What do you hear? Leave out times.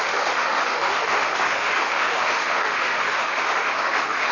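Audience applauding steadily in a concert hall.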